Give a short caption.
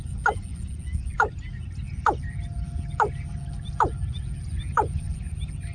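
Watercock calls.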